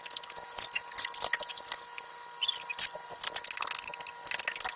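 Metal forks scraping and clicking against a plate and a stainless steel bowl as steamed fish is flaked apart. The clicks grow busier in the second half, with one sharp clink about four seconds in.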